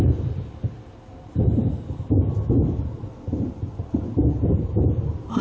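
Deep, low rumbling that swells and fades in irregular surges about once a second, with no clear pitch, of the kind filmed and reported as strange booming sounds from the sky.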